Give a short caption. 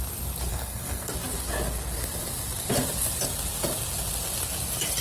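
Marinated ribs sizzling on a charcoal grill, with fat dripping onto the hot coals and burning.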